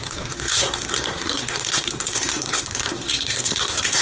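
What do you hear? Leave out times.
Foil wrapper of a Pokémon trading-card booster pack crinkling in irregular rustles as it is handled and torn open.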